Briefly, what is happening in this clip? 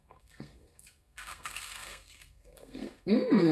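Close-up eating sounds of a person chewing and slurping spaghetti, with scattered soft clicks.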